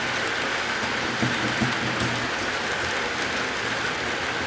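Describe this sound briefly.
HO scale model freight cars rolling along the track.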